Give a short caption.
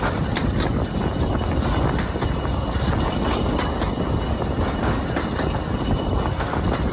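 A heritage railway train running along the track: a steady, loud rumble with many light clicks from the wheels and track.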